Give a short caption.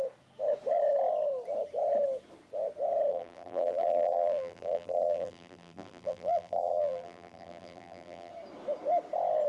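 Caged spotted dove cooing.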